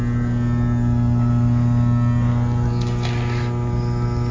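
Steady electrical hum with a low buzzing tone and a ladder of overtones, with a brief rustle about three seconds in.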